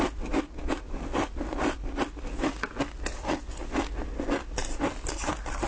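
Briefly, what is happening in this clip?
Close-miked biting and chewing of compressed shaved ice dusted with milk powder.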